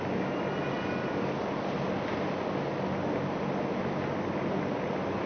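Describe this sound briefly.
Steady low mechanical hum with a hiss of room noise throughout.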